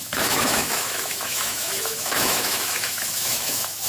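Gloved hands tossing and squeezing a shredded cabbage, carrot and bean-sprout salad in a bowl: a continuous rustling with a few louder squeezes.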